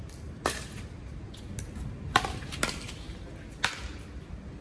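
Pickleball paddles striking the plastic ball during a rally: four sharp pops at uneven gaps of about half a second to a second and a half, with a few fainter clicks between them.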